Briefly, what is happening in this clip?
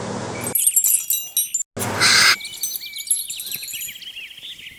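A steady hiss with a low hum.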